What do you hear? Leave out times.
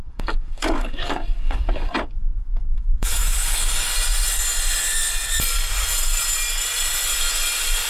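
Pallet boards knocking and scraping as they are handled.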